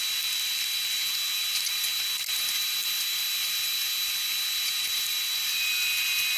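Steady hiss of a small bench fume extractor fan running during soldering, with a faint high whine. A few light clicks partway through come from handling the circuit board.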